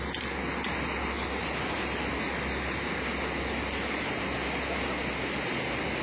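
Thermite burning fiercely in a flower pot with a steady hiss, the reaction melting a hard drive, with two sharp pops in the first second.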